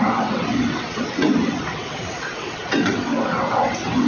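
Deep-frying oil sizzling and bubbling around pieces of fried maida dough, with a few light metal clinks as a wire spider strainer and a perforated ladle scrape against the pan.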